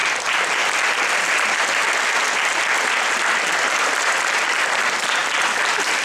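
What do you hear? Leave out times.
Audience applauding: a few scattered claps.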